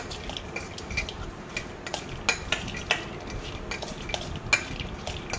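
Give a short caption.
Spoon stirring a bhelpuri mix of chips and kurkure in a metal kadhai, with irregular clinks and scrapes against the pan over a crisp rustle of the dry snacks.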